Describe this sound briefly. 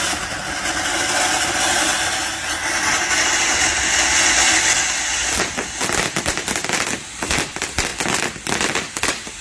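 TNT Triceratops fountain firework spraying sparks with a loud steady hiss that starts suddenly.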